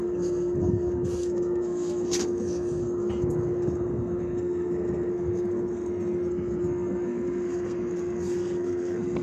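A steady droning machine hum holding one pitch, over a low rumble, with a soft thump about half a second in.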